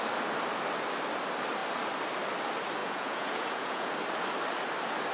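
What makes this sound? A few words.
ocean surf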